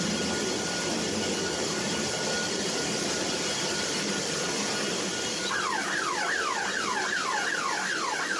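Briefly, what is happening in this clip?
A small amusement-park ride train running.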